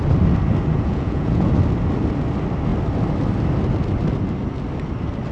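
Heavy wind rush and buffeting on a helmet-mounted microphone as a KTM 390 Duke is ridden flat out at about 150 km/h. The wind noise covers the engine and is steady, heaviest in the low end.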